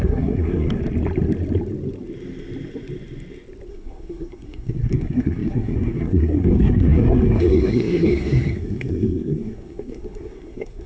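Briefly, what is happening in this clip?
A diver's breathing heard underwater.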